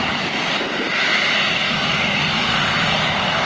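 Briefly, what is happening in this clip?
Jet2 Boeing 737-300's CFM56-3 turbofans running at taxi power as the jet rolls past: a steady whine over a broad rush, with gusts of wind buffeting the microphone.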